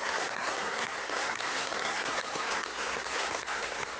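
A small group of people applauding, many separate hand claps running together at a steady level.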